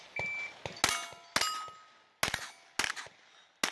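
A shot timer beeps once, then a pistol fires five shots, about half a second to under a second apart, at steel targets. Hit plates ring on after the shots.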